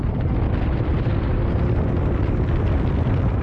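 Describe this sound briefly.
Side-by-side UTV engine running under power with heavy wind buffeting on an onboard camera's microphone.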